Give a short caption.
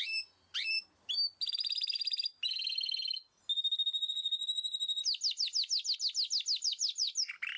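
Yellow domestic canary singing.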